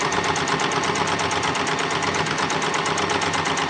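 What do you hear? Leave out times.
Electric domestic sewing machine running at a steady speed with a rapid, even stitching rhythm as it sews a seam.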